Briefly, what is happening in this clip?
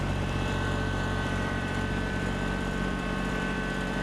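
Kubota BX2660 compact tractor's three-cylinder diesel engine running steadily as the tractor spreads dirt from a loaded box blade, with a steady high whine over the engine note.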